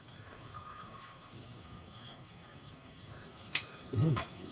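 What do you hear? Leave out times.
A steady, high-pitched chorus of insects such as crickets or cicadas.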